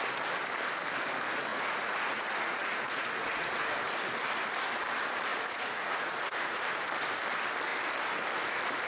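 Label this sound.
applause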